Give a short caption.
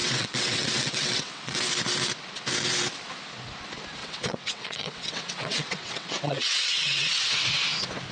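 Stick-welding arc on a sidecar's steel wheel spindle, crackling and sputtering.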